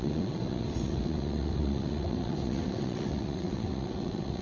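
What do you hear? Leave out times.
Hong Kong Light Rail Phase I car running between stops, heard from inside the passenger cabin.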